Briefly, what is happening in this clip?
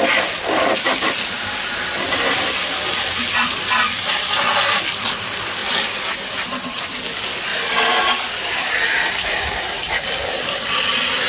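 Pressure washer jet hissing as it blasts oily grime off a lawnmower's engine and deck.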